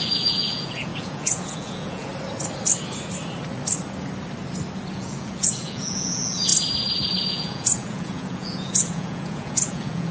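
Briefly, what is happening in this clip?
Birds chirping.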